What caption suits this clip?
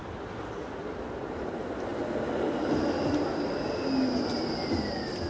Sound effects > Vehicles
Tram sound
Tram arrival and departure sequences including door chimes and wheel squeal. Wet city acoustics with light rain and passing cars. Recorded at Sammonaukio (17:00-18:00) using iPhone 15 Pro onboard mics. No post-processing applied.
light, iPhone, city, rain, mics, 15, Tram, Pro